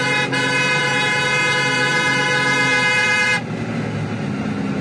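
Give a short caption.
Bus engine running at highway speed with road noise, heard from a moving bus at night.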